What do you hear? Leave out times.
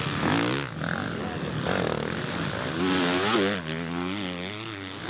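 Motocross bikes racing, their engines revving up and down in overlapping rising and falling pitches as the riders open and close the throttle and shift through the gears.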